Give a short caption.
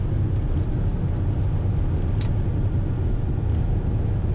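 Heavy Western Star truck's diesel engine droning steadily at highway cruise under a full load, heard inside the cab together with road and tyre noise.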